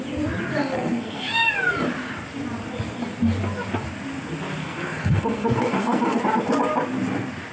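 Aseel chickens calling: one short squawk that rises and falls in pitch about one and a half seconds in, then a quick run of clucking near the end, the loudest part.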